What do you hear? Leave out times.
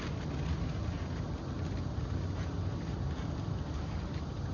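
A plastic bag and snack packets crinkling and rustling on and off as they are handled, over a steady low rumble.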